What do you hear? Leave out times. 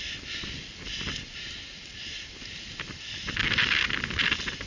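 Mountain bike riding over a dirt trail strewn with dry leaves: tyres crunching and the bike rattling over the ground.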